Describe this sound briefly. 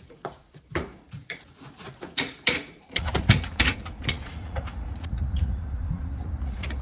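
Pet door flap knocking and clattering as a dog pushes at it and through it, with a low wind rumble on the microphone.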